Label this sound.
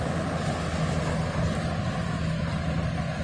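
combine harvester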